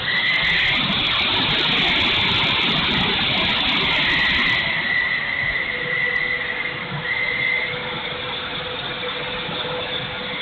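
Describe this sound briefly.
The 70 mm electric ducted fan of an E-flite F-16 model jet whining in flight, heard from a camera on the airframe.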